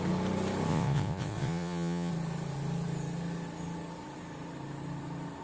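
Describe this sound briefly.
A vehicle engine running with a steady low hum.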